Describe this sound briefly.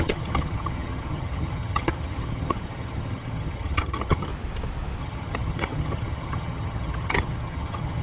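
Scattered light clicks and taps, some in quick little clusters, as metal gauges and a marker are handled and set down on a plywood panel over a steel workbench, with a steady low hum underneath.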